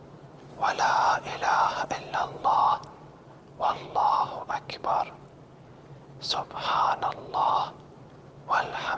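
A man whispering the Arabic tasbihat of Islamic prayer, 'Subhanallah walhamdulillah wa la ilaha illallah wallahu akbar', said over and over in short phrases with pauses of about a second between them.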